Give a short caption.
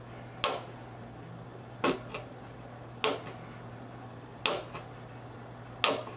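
A plastic conditioner bottle squeezed and jerked upside down to get conditioner onto a spoon.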